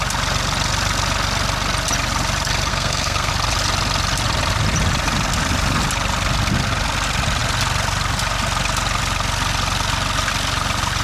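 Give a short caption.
Massey Ferguson 135 tractor engine running steadily under load as the tractor pulls and drives a rotary hay tedder.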